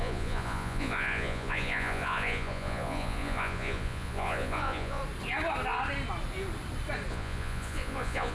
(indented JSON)
{
  "title": "Wenhua Park, Beitou, Taipei City - Drunkard",
  "date": "2013-09-16 18:52:00",
  "description": "A group of alcoholics is a dispute quarrel, Traffic Noise, Zoom H4n+ Soundman OKM II",
  "latitude": "25.14",
  "longitude": "121.50",
  "altitude": "19",
  "timezone": "Asia/Taipei"
}